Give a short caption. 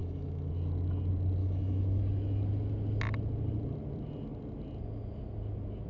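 BMW Z8's V8 engine running at low speed with road noise, heard from inside the cabin.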